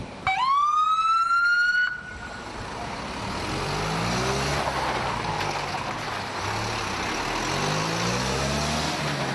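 A fire truck's siren gives one short whoop about half a second in, rising in pitch, held for over a second, then cut off. After it the heavy truck runs close by as a loud, steady wash of engine and road noise that swells slowly up and down.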